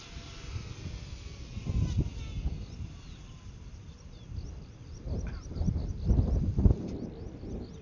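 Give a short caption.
Wind buffeting the microphone, with small birds chirping.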